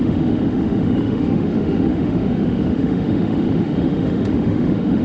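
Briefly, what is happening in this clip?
Steady cabin noise of a jet airliner descending on final approach: an even rush of engine and airflow, with faint high whining tones that drift slightly in pitch.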